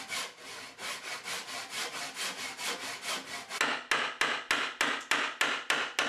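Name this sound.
handsaw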